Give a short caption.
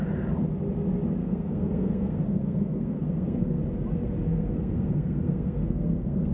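Jet airliner's engines heard from inside the cabin while taxiing: a steady low rumble with an even hum, not rising in pitch.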